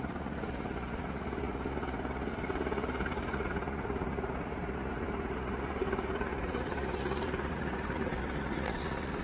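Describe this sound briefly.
Helicopter flying around overhead.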